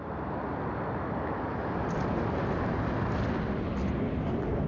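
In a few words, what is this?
traffic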